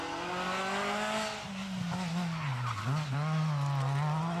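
Hatchback rally car's engine driving hard past: the revs fall to a low point about three seconds in as it slows, then climb again as it accelerates away.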